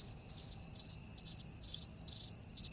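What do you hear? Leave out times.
Crickets chirping.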